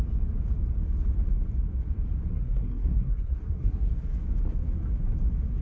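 Car driving along a road: a steady low rumble of engine and road noise.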